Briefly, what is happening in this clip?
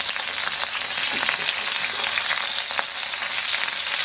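Flour-coated chicken breast frying in oil and butter in a stainless steel skillet.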